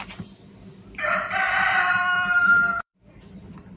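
A single long, pitched animal call in the background, held for nearly two seconds at an almost steady pitch and cut off suddenly.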